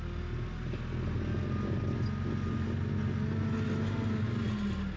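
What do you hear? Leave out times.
Ride-on trencher's engine running with its revs rising and falling.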